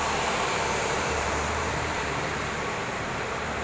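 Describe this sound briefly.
Kanto Railway KiHa 310 series diesel railcar pulling away from the platform and passing, its diesel engine running under load with a steady low hum.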